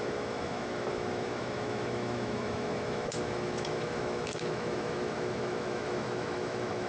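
Microwave oven running with a steady hum while a stack of CDs sparks inside, with a few sharp crackling snaps from the arcing around the middle, the loudest about halfway through.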